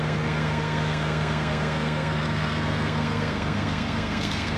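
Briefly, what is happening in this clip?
IRUS Deltrak 2.5 tracked slope mower running steadily.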